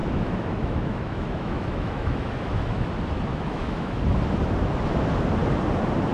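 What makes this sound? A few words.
ocean waves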